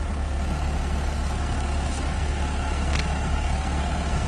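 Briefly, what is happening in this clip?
Truck engine running with a string of sharp knocks.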